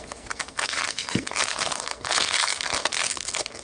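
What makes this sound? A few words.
card wrapper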